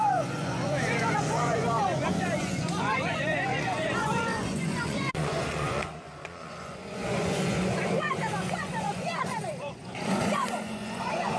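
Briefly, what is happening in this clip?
Several motocross dirt bikes racing past, their engines revving up and falling back again and again as the riders work through the gears around the track.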